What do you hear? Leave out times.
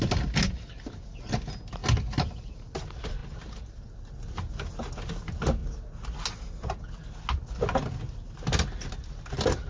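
Irregular plastic clicks, knocks and rustles as a loosened fuse box and its wiring harness are shifted around under a car's dashboard.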